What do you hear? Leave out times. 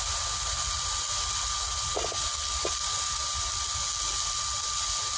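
Fan-assisted wood-burning camp stove running under a pot of courgettes: a steady hiss and rumble from the fan-fed fire.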